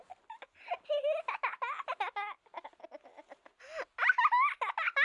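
Children giggling and laughing, in quick runs of high-pitched laughs.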